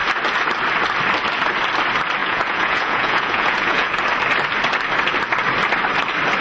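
Large banquet audience applauding: steady, dense clapping that holds at full strength throughout.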